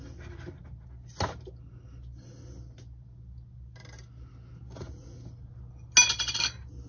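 Kitchen handling sounds at a counter: a few light clicks and clinks, then a short, rapid metallic clatter a little after six seconds in, over a low steady hum.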